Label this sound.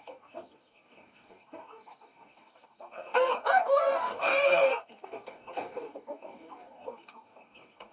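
rooster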